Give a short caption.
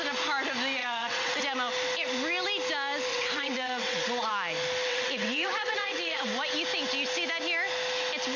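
Bissell PowerGlide Lift-Off Pet upright vacuum running with a steady high motor whine as it is pushed across a hard floor, sucking up scattered debris.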